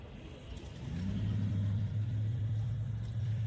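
Car noise: a low rumble, with a loud, low steady hum setting in about a second in and holding for a few seconds.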